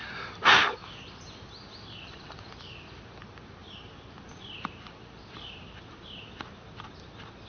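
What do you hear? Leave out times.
Woodland ambience.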